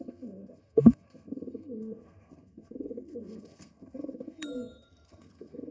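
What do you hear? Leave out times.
Domestic pigeons cooing in a string of about seven low, wavering coos with short pauses between them.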